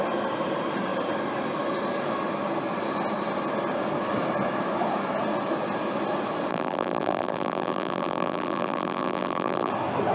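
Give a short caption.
London Underground train running.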